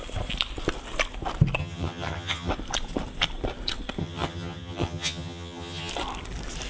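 Close-miked chewing and lip-smacking of glazed meat, a steady run of irregular wet clicks and smacks.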